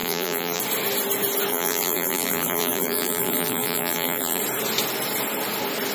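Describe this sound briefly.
Clay-preparation machinery in a brick plant running steadily, with belt conveyors carrying clay.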